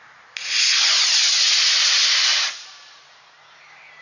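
Model rocket motor igniting with a sharp crack about half a second in, then a loud hiss of burning thrust for about two seconds that fades away as the rocket climbs.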